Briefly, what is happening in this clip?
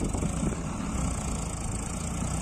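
Farmtrac 60 tractor's diesel engine running under heavy load, its level rising and falling, as it pulls a trolley heaped with sand through soft, loose sand.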